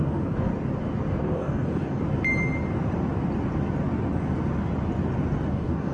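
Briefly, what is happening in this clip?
Steady noise of an airliner cabin in flight, engine and air noise heaviest in the low range.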